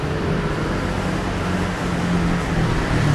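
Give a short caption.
Steady urban street traffic: vehicle engines running and passing.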